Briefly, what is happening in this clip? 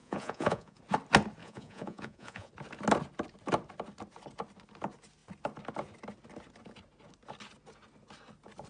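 Irregular knocks, clicks and light rattles of hand-handled car parts and tools as a part is pressed and fitted into place.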